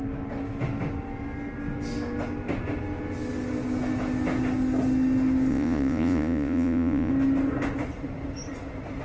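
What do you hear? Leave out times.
Sotetsu 8000 series electric train running, with its Hitachi IGBT-VVVF traction motors whining.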